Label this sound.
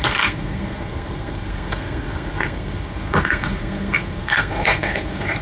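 diamond painting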